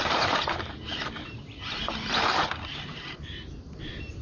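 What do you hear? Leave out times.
Axial SCX24 1/24-scale RC crawler climbing over rock.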